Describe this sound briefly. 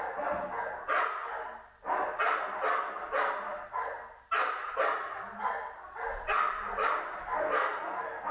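Many kennel dogs barking at once, their barks overlapping into a continuous din with no pauses.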